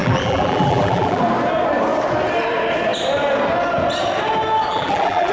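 Live basketball game sound in a gymnasium: the ball dribbled on the hardwood court, with brief high squeaks from sneakers, under a steady mix of spectators' and players' voices echoing in the hall.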